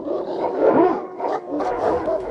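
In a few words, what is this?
dog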